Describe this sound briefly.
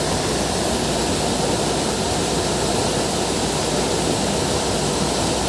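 Waterfall rushing steadily, an unbroken wash of falling water.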